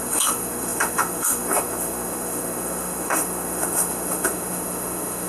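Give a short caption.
Sparse, irregular small clicks and ticks of a hex driver and screws being tightened into a foam RC airplane's airframe, over a faint steady hum.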